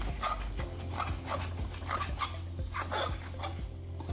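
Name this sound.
stirring spoon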